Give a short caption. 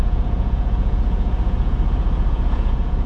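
Semi truck's diesel engine idling steadily, heard from inside the cab as a constant low, rapidly pulsing throb.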